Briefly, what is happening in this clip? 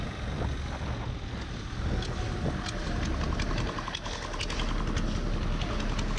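The engine of the vehicle carrying the camera running at road speed under steady wind and road noise.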